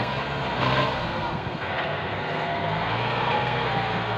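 Kubota tractor's diesel engine running under load: a steady low drone with a higher whine that wavers in pitch. The engine note changes abruptly about two seconds in.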